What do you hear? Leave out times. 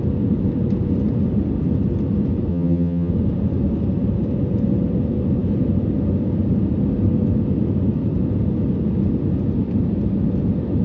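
Steady cabin noise inside an Airbus A320 on final approach with flaps extended: a loud, even drone of engines and rushing air.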